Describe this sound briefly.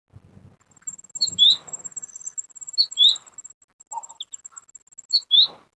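American goldfinch calling.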